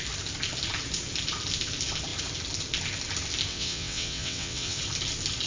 Valenciennes, France - Sewers soundscape
Into the Valenciennes sewers, sounds of the water raining from everywhere. To be here is the best Christmas day ever !